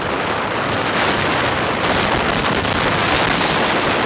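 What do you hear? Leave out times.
Steady wind noise rushing over the microphone of a moving motorcycle, with the ride's engine and road noise mixed in.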